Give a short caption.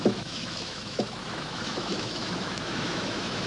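Small waves washing on a pebble shore with a steady hiss, and four dull knocks scattered through.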